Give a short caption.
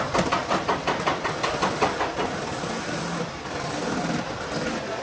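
Handheld rotary buffer with an abrasive disc grinding the rubber inside a car tyre, roughening the inner liner around a sidewall cut so a patch can be applied. A steady whir.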